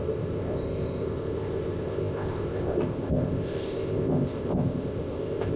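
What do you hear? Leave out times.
Meitetsu 6000 series resistance-control electric train standing with a steady low hum and a few short clunks.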